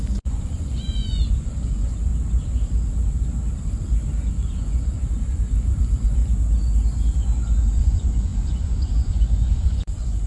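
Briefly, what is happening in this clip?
Outdoor rural ambience: a steady low rumble under a constant thin high tone.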